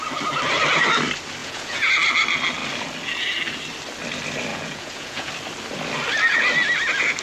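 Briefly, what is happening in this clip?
Horses whinnying several times over the murmur of a gathered crowd.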